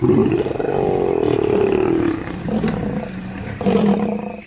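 Lions growling and roaring in a fight, lionesses facing down a charging male lion. A long growling call starts about half a second in and rises and falls in pitch over about two seconds, followed by lower, quieter growls.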